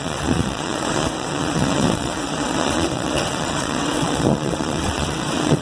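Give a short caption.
Heavy rain and gusting wind buffeting the microphone, with cars passing through standing water on the flooded street.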